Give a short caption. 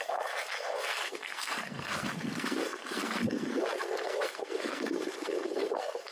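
A person's footsteps on a grass lawn, with irregular soft crunching and rustling.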